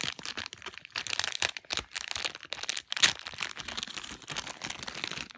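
Shiny plastic packaging bag being peeled open and handled: dense crinkling and crackling, with a sharp crack about two and a half seconds in.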